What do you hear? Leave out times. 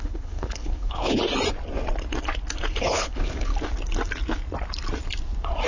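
Close-miked eating sounds: a person slurping and chewing soft, saucy food from a wooden spoon.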